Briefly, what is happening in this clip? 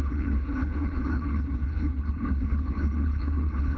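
Wind rushing over a bike-mounted camera on a fast road-bike descent: a loud, steady, unbroken rumble.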